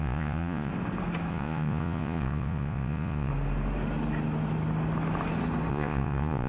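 Toyota 1JZ-GTE turbocharged inline-six in a 100-series HiAce van, driving under power. The engine note rises, drops back once about one and a half seconds in, then holds and climbs slowly before falling away near the end.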